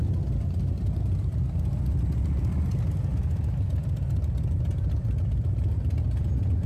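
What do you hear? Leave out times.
Motorcycle engines running in a deep, steady rumble, with a couple of brief sharp clicks.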